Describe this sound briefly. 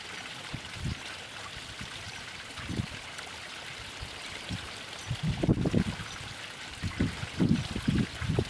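Small garden waterfall and stream trickling over stone ledges, a steady splashing hiss.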